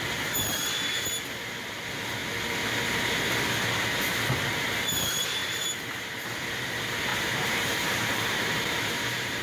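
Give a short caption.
Automatic push-feed crosscut saw with a 700 mm blade running steadily under load.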